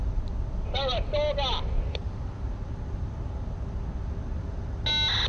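Railroad scanner radio: a brief snatch of a voice about half a second in, then a short steady beep near the end. A low rumble runs underneath.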